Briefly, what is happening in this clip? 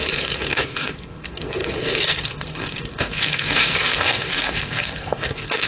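Plastic bubble wrap being slit open with a folding knife and pulled off a small cardboard box, crinkling and tearing irregularly with sharp crackles.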